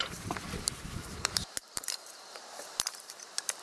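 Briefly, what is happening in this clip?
Hatchet splitting a log into kindling on a wooden chopping block: a long string of sharp, irregular knocks and the clatter of split wood pieces.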